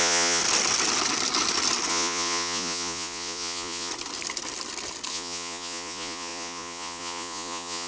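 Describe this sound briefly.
Plastic wheels of a child's push-along tricycle rolling over a rough path.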